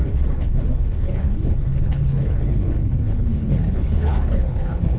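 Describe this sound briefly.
Steady low rumble of a moving coach's engine and road noise heard inside the cabin, with passengers' indistinct voices talking over it.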